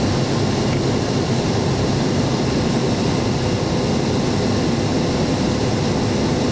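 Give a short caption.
Kodiak 100's single Pratt & Whitney PT6A turboprop engine and propeller heard inside the cockpit in flight: a loud, steady drone with a constant high whine over it.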